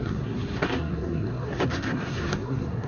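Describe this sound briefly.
Hot Wheels blister-pack cards being flipped through in a cardboard display, giving a handful of sharp plastic clicks and clacks over a steady low rumble.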